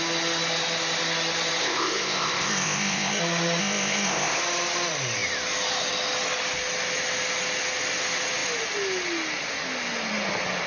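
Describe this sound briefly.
Parkside random orbital sander running steadily as a 125 mm hook-and-loop sanding disc works a raw pine board.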